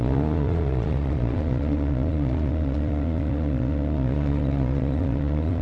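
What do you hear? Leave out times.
Side-by-side UTV engine running steadily as the machine drives along a dirt trail.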